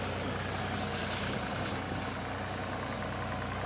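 An engine running steadily at idle, a loud, even hum.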